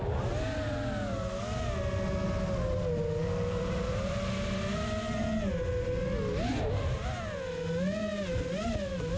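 The brushless motors and propellers of a 5-inch FPV freestyle quadcopter whine in flight. The pitch rises and falls with the throttle, with several quick swoops up and down in the second half.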